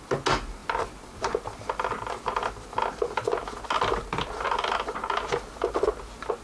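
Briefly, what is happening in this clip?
A hand screwdriver turning the screws that hold the Commodore 1541-II disk drive's plastic case together: irregular small clicks and scraping as the screws turn.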